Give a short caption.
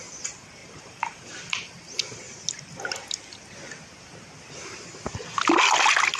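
A hand splashing and rummaging in a shallow stream over a pebble bed, with scattered sharp clicks of pebbles knocking together. Short bursts of splashing come now and then.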